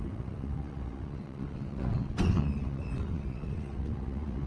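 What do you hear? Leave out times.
Freight train of covered bogie hopper wagons rolling past: a steady rumble of wheels on rail.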